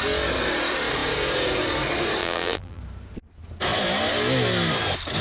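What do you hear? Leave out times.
Cutoff wheel grinding through a Jeep Wrangler's hood sheet metal to cut out the center opening.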